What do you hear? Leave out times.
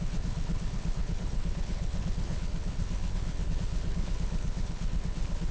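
Steady low electrical hum and buzz with a fast, even pulsing, over faint hiss and a few thin steady whines: the noise of a blank stretch of videotape after the recording has ended.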